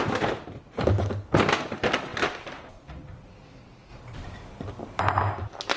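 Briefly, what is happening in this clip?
Packaging and containers being handled and set down on a counter: a run of short rustles and knocks, a lull.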